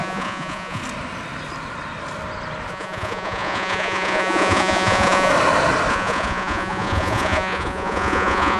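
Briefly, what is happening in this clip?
Road traffic: cars passing by one after another on a street, each one swelling up and fading away, with three or four passes.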